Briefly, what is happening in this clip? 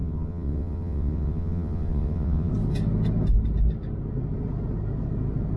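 Car driving along a narrow country road, heard from inside: a steady rumble of engine and tyres.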